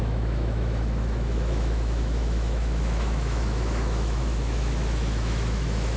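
Churning wake water rushing and splashing along the hull of a boat running at speed, over a steady low engine drone, with wind buffeting the microphone.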